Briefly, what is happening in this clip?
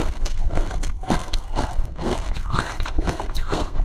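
Ice pieces coated in matcha powder being bitten and chewed close to a clip-on microphone: a dense run of sharp crunches and cracks.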